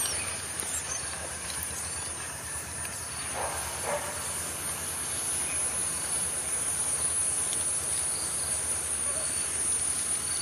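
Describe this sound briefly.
Insects keep up a steady high-pitched drone.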